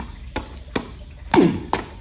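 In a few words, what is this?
takraw ball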